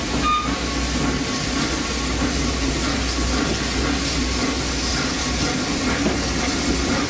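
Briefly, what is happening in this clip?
Narrow-gauge steam locomotive standing and hissing steam steadily over a low rumble.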